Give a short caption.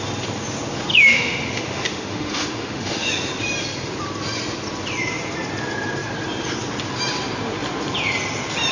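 Birds calling outdoors.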